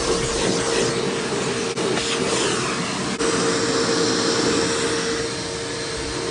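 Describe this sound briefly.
Vacuum cleaner running steadily, its hose nozzle sucking dirt off a truck's floor carpet: a continuous rush of air with a constant hum.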